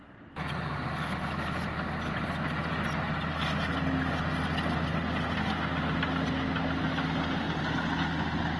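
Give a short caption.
Diesel engines of heavy earthmoving machinery running steadily close by, a Hamm 311D padfoot roller and a Komatsu D85E-SS bulldozer.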